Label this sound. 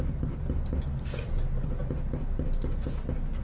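pencil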